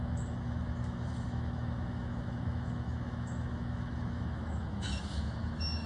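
Garbage truck engine running steadily, with a brief hiss about four and a half seconds in that lasts over a second.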